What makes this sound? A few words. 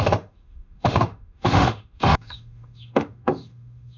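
construction knocking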